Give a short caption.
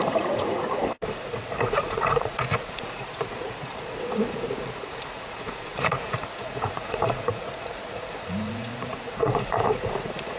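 Underwater sound picked up through a camera's housing.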